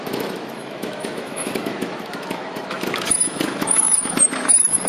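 Trials motorcycle descending stone stairs: a rapid series of knocks as the wheels drop from step to step, louder and denser in the second half, with short high squeals near the end.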